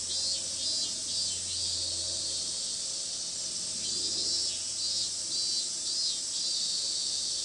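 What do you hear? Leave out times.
Chorus of cicadas.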